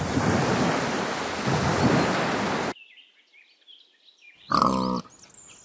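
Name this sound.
surf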